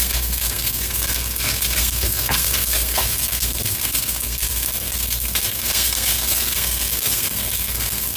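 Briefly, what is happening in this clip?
Cooked, cooled white rice frying in hot olive oil in a large pan.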